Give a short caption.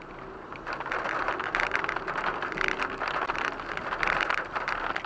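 Car driving in rain, heard from inside.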